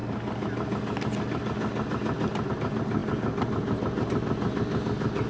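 An engine idling steadily with an even, low running note.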